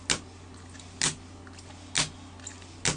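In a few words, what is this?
trading cards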